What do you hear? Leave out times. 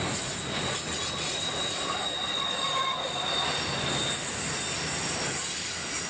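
Container freight wagons rolling past close by: a steady loud rumble and rush of steel wheels on rail, with thin high-pitched wheel squeals coming and going and some clickety-clack over the rail joints.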